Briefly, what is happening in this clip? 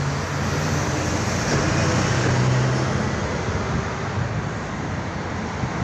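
Street traffic.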